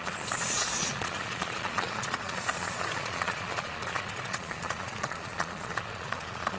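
Audience applauding steadily, a dense patter of many hands clapping, with a brief high hiss about half a second in.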